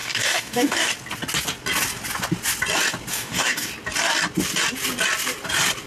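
Stick broom sweeping and a shovel scraping across soil and dry leaves: a run of irregular scratchy strokes, about one or two a second.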